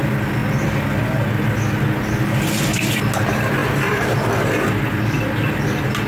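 Spicy curry gravy bubbling in an open pressure-cooker pot over a gas flame. From about two and a half seconds in, a spatula stirs and scrapes against the pot with a few clicks.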